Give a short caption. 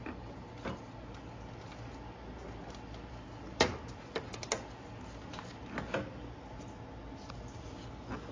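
Scattered light clicks and knocks of plastic and metal parts being handled as a car's A/C condenser is lifted and fitted back against a new radiator.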